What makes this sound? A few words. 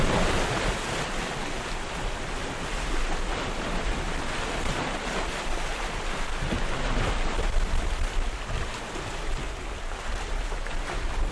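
sea waves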